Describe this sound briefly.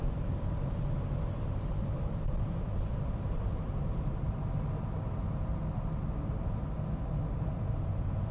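Tour boat's engine running steadily underway: a loud, steady low drone.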